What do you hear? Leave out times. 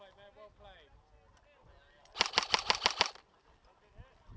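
Airsoft electric gun firing on full auto.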